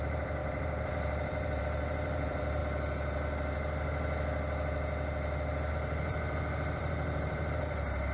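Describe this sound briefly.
Fiatagri 100.90 tractor's diesel engine running steadily at moderate revs.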